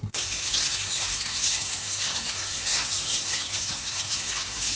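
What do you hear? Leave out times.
Kitchen tap running into a sink, the stream splashing over a plate being rinsed under it, with small knocks as the plate is handled.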